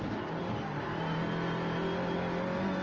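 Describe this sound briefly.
Audi RS 3 LMS TCR race car's 2.0 TFSI turbocharged four-cylinder, heard from inside the stripped cockpit while lapping a circuit. The engine note climbs under acceleration and drops several times for gear changes and braking.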